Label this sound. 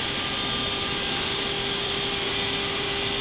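machine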